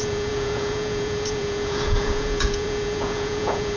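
A faint steady hum at one constant pitch, with a few soft knocks and clicks about one and a half seconds in from a hand moving the crane arm of a die-cast model truck.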